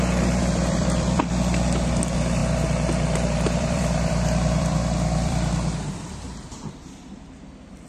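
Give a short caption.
Caterpillar 518 log skidder's diesel engine running steadily at a low, even pitch.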